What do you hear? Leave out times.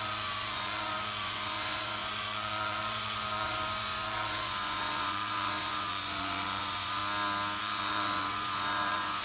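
Makita 18V cordless angle grinder running under load with a fibre cleaning disc scrubbing rust off a steel plate: a steady motor whine over the rasp of the disc on the metal.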